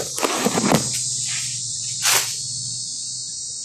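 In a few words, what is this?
insect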